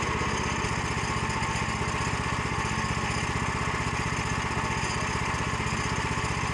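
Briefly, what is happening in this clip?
Woodland Mills HM122 portable bandsaw mill's gasoline engine running steadily. Its level and pitch shift abruptly a few times.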